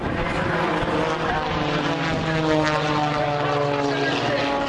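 Propeller-driven aerobatic planes flying overhead with a steady engine drone.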